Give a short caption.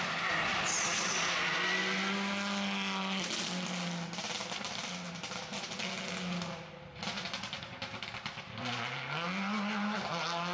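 Rally car engines driven hard on a closed stage. The revs climb steeply and drop again and again with gear changes and braking, several times over.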